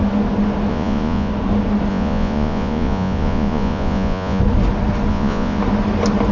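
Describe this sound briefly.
A steady machine hum.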